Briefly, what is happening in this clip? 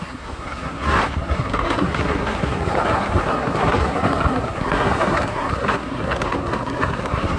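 Gusty wind from a hurricane's outer bands buffeting the microphone, with ocean surf breaking underneath. The rush rises and falls unevenly as the gusts come and go.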